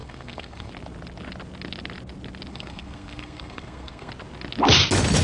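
Fire crackling: a steady patter of small crackles over a low rumble. About five seconds in, a much louder burst of noise cuts in.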